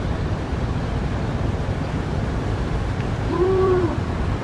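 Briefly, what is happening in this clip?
Steady outdoor background hiss.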